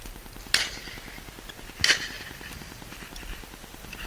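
Two shotgun shots about a second and a half apart, the first the louder, the second trailing off in a brief echo.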